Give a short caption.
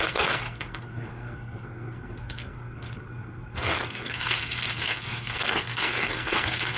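Plastic crinkling as the rolled diamond-painting canvas and the baggies of drills banded to it are handled. It comes in two spells.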